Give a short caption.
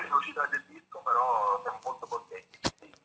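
Speech only: a voice talking in short phrases, thin as if heard over a telephone line.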